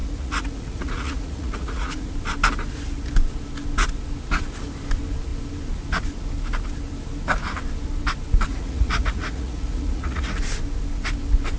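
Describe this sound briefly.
Pen writing on paper close to the microphone: irregular short scratchy strokes and light taps, over a faint steady hum.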